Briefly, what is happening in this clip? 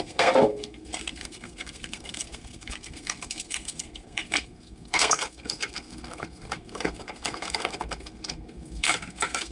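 Hand-disassembly sounds from a Yamaha PW80 dirt bike: scattered knocks and rattles of plastic bodywork and metal fasteners.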